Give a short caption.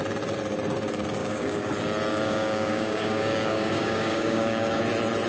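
Yamaha RX King two-stroke motorcycle engine under way, heard from the bike itself. Its pitch rises and falls with throttle and gear changes.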